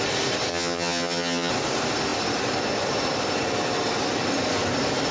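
Seven-layer co-extrusion cast stretch film line running: a steady, even machine noise with a few faint steady whines.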